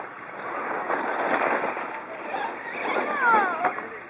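Brushless electric RC truck driving on dirt, a rushing motor-and-tyre noise that swells and eases. Near the end its motor whine falls in pitch as it slows.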